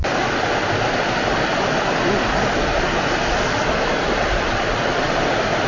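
River water rushing over rocks and rapids in a steady, even hiss, starting abruptly a moment in after a brief low rumble.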